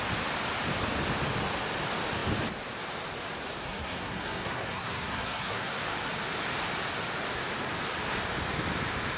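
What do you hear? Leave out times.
Heavy surf breaking and washing over a cobble beach, a steady loud rush.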